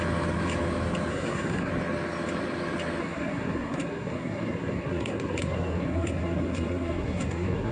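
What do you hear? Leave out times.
Kubota tracked rice combine harvester running steadily while cutting and threshing: a constant engine drone under busy metallic rattling and clicking from the machinery.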